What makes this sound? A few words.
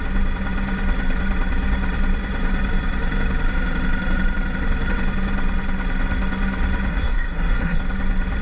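motorcycle engine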